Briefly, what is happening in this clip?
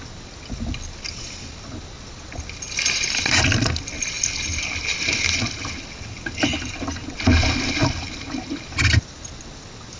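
Fishing gear being handled in a Hobie Pro Angler kayak: irregular knocks, clatter and sharp clicks, with several dull thumps against the plastic hull.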